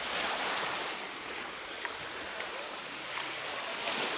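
Small waves breaking and washing on a sandy sea beach, the surf swelling twice.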